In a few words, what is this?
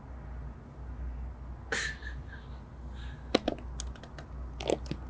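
handling noise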